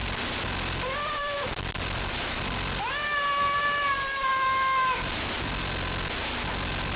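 Domestic cat yowling at another cat in a hostile standoff: a short yowl, then a longer drawn-out one of about two seconds that holds a steady pitch and sinks slightly at the end.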